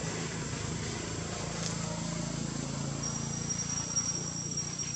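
Outdoor ambience: a steady low hum, with a thin high steady whine that joins about three seconds in.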